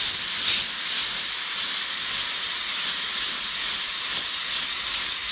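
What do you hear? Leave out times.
Badger Anthem 155 airbrush spraying black paint: a steady hiss of compressed air rushing through the nozzle, swelling slightly now and then as the trigger is worked.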